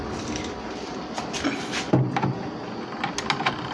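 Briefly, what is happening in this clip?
Screwdriver and hand work on a washing machine's plastic control panel while the timer is unscrewed.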